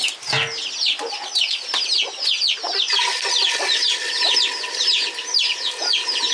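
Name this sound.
water tap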